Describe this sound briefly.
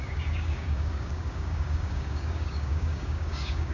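A few short bird calls, scattered over a steady low rumble.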